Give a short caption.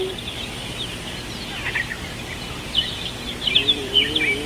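Mixed chorus of wild birds calling.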